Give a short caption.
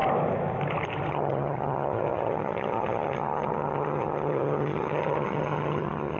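Small stream's water rushing steadily over a riffle, with a few faint knocks.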